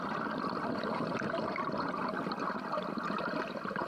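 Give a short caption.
Scuba diver breathing through a regulator underwater.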